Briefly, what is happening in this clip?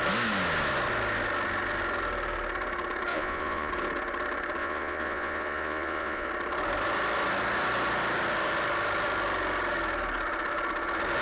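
Yamaha 400 dirt bike engine running loud and close, its pitch rising and falling repeatedly as the throttle is worked while riding.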